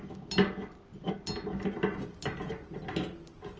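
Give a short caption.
Metal cart pole being screwed by hand into the base.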